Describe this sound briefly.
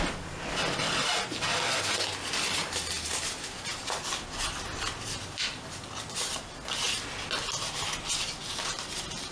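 Patterned paper being handled and curled around a pencil.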